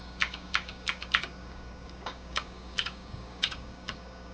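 Computer keyboard keys clicking: about a dozen sharp, irregularly spaced taps over a faint steady low hum.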